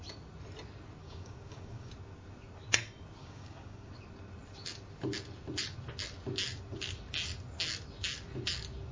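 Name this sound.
ratchet wrench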